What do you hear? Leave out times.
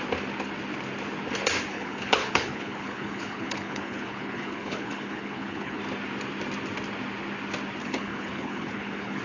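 Plastic snap clips of an HP LCD monitor's casing clicking into place as the back cover and bezel are pressed together.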